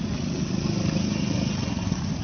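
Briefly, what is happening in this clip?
Steady low engine drone of distant motor traffic.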